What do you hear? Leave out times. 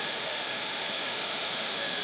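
Mitsubishi F-2's General Electric F110 turbofan running steadily on the ground during an engine run-up. It makes a loud, even rush of jet noise with a steady high whine on top.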